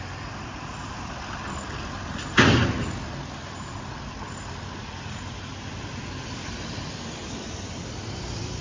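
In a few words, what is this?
diesel engine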